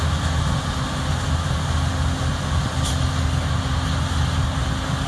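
Corn forage-harvesting machinery running steadily: a deep, even engine drone with a constant hum, and a brief high squeak about two and a half seconds in.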